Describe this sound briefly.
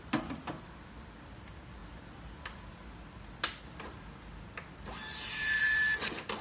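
Thermal receipt printers at work: scattered sharp clicks.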